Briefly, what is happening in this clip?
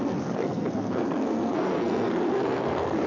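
Wind buffeting the microphone, steady and loud, over the diesel engines of hydraulic excavators working, a Komatsu digging soil nearest.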